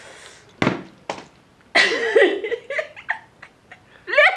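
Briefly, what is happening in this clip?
A woman and a young man laughing and giggling, in two stretches of pulsing laughter.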